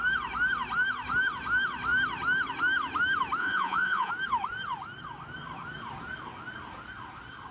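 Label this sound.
fire engine siren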